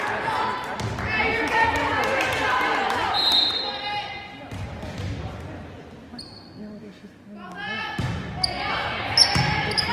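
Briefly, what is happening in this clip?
Volleyball players and spectators shouting and cheering in a reverberant gym, with the ball's hits and thuds echoing among the voices.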